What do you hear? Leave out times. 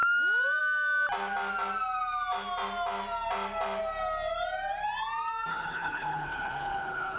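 Fire engine siren: a few clicks and a sharp bang early on.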